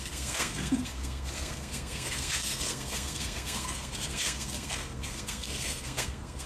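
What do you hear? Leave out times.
Close-up eating sounds: chewing and noodle slurping, with the crinkle of an onigiri's plastic wrapper being peeled off and scattered sharp clicks of a fork on a plastic food tray.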